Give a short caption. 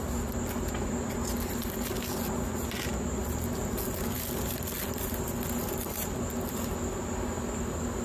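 Paper and clear plastic crinkling in scattered short crackles as a sticker is pulled from an envelope and its plastic sleeve.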